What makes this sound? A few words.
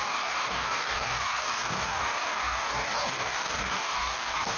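frying vegetables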